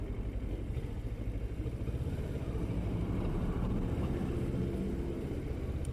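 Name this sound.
motorcycle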